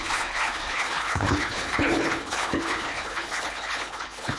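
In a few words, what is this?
applause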